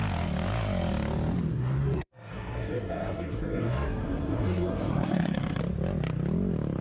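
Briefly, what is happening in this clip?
ATV engine revving on a steep dirt hill climb, its pitch rising and falling with the throttle.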